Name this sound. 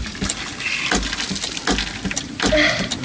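ram pump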